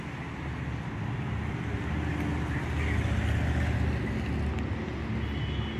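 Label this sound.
street traffic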